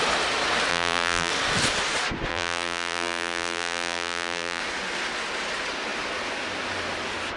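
O gauge three-rail toy trains running: a steady rushing rumble of wheels on the track, with a few sharp clicks about one and a half seconds in.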